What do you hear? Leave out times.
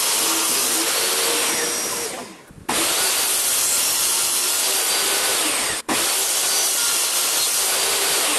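Table saw running and cutting wooden boards: a steady motor hum under loud blade-cutting noise. It drops out abruptly several times and comes back.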